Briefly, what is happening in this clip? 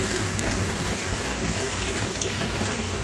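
Garden wall fountain, water falling in thin streams from a ledge and splashing steadily.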